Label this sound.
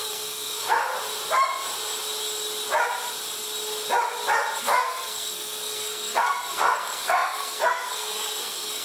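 vacuum cleaner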